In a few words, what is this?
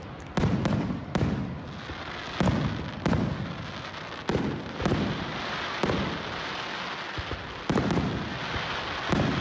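fireworks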